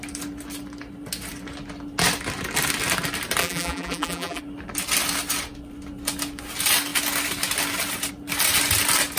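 A plastic zip-top freezer bag crinkling and rustling as it is handled and pulled open, in irregular bursts, with one sharp click a little under a third of the way in and busier crinkling near the end.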